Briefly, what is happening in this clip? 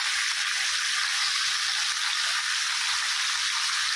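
Raw chicken pieces sizzling in hot oil with mint leaves in a steel kadai.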